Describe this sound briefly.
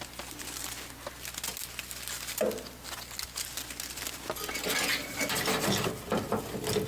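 Dry tinder and kindling rustling and crinkling as they are packed by hand into the firebox of a small sheet-metal wood stove, in uneven spells.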